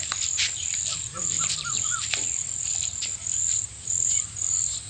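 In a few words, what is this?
insect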